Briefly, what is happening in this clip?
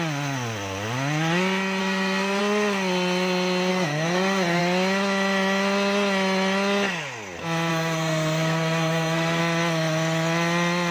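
Two-stroke chainsaw running near full throttle as it cuts through a mahogany trunk, its pitch dipping again and again as the chain bogs down in the wood.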